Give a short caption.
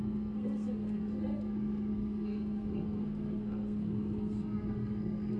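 Cabin noise of a Ryanair Boeing 737 taxiing after landing: the jet engines at taxi power make a steady rumble with a constant low hum.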